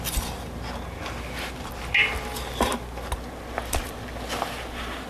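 Fish being filleted by hand with a knife on a wooden cutting board: a few light clicks and taps, the sharpest about two seconds in, over a faint low hum.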